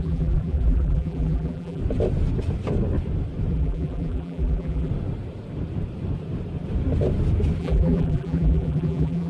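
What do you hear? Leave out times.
Steady low rumble of a vehicle driving on a snow-covered road, mixed with wind noise.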